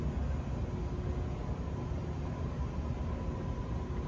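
Steady low rumble of a large indoor exhibition hall's background noise, with a faint steady hum.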